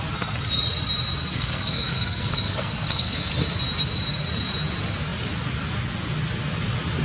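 Outdoor background noise: a steady low rumble, with a thin, high, steady whine from about one to five seconds in, and short high chirps repeating about once a second.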